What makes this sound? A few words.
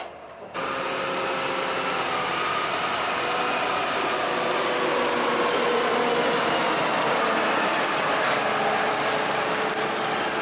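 tractor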